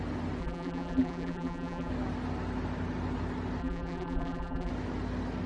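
Heavy diesel engine running steadily at a constant speed, an even drone with a steady low tone.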